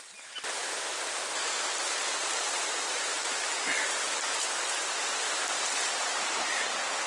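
Steady rushing of a river's white-water rapids, cutting in suddenly under half a second in, after a moment of faint rustling and small clicks.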